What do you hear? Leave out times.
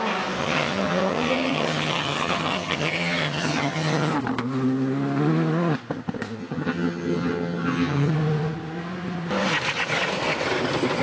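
Škoda Fabia Rally2 Evo's turbocharged 1.6-litre four-cylinder engine driven flat out on gravel, its pitch climbing through quick upshifts and dropping off for corners, with gravel and tyre noise under it. The sound breaks off abruptly a couple of times where separate passes are cut together.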